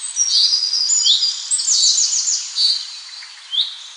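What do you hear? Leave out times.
Songbirds singing.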